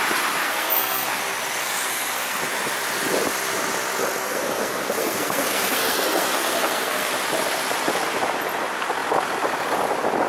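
Car driving on city streets: steady road and tyre noise with a low engine hum, and wind buffeting the microphone, which is held on the car's roof.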